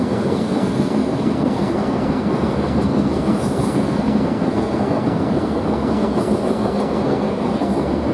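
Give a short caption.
Freight train cars rolling past at speed: a steady rumble and rattle of steel wheels on the rails.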